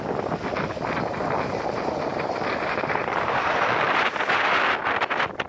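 Wind blowing across the microphone, a loud steady rush that breaks into short choppy gusts about four and a half seconds in.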